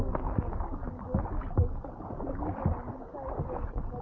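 Tandem sea kayak paddled through brash ice: paddle blades dipping and water gurgling along the hull, with scattered small clicks and knocks.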